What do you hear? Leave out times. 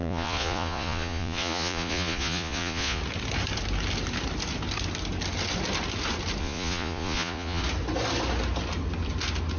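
Clear plastic packing film crinkling and rustling as it is pulled off the roll and fed by hand through a packing machine's guide rollers, with irregular crackles and a few louder bursts, over a steady low hum.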